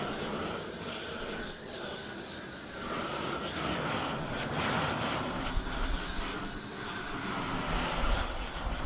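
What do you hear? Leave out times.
GrillBlazer GrillGun propane torch running, its flame playing over a raised bed to scorch the top layer of soil. A steady noisy rush whose loudness rises and falls as the flame moves.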